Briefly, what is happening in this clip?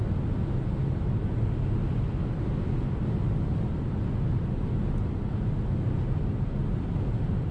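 Steady road and wind noise inside the cabin of an Opel Corsa-e electric car cruising at about 145 km/h: a deep tyre rumble with a hiss of wind over it.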